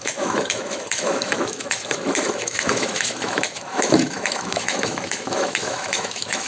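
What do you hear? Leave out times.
Children imitating underwater sea sounds with classroom materials: a continuous water-like hiss full of irregular small clicks and taps.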